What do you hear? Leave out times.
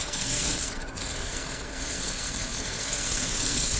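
Blue felt-tip marker scribbling on paper in quick back-and-forth strokes while colouring in a shape, a high, scratchy rubbing.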